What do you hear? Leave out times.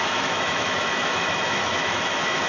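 F-14 Tomcat's jet engines running with a steady high-pitched whine over a loud rush of air, heard from inside the cockpit as the jet taxis on the carrier deck.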